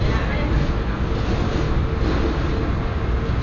Changqing St., Xihu Township - Rest in the market
Rest in the market, Traffic sound, sound of the birds